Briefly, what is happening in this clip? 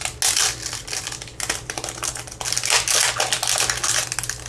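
Foil trading-card pack being torn open and handled: irregular crinkling and crackling of the foil wrapper.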